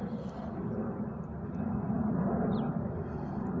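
Steady low background rumble with no breaks.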